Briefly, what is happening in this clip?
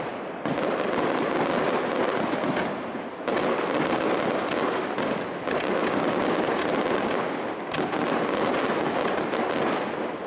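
Fireworks display: aerial shells bursting in rapid, continuous bangs and crackling.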